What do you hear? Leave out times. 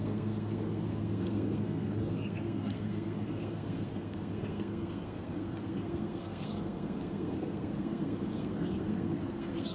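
Steady low engine hum, as of distant machinery or traffic, with scattered short, high bird chirps all through.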